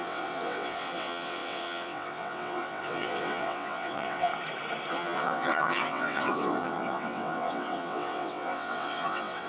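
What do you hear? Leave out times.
Underwater sound of scuba breathing through a regulator: a steady watery rush, with two hissing breaths in.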